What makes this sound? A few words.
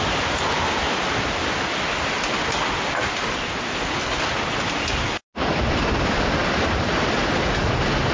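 wind in foliage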